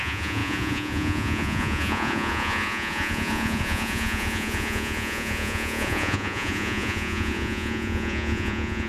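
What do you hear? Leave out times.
A 160 kW drum wood chipper running under load and chipping wood logs.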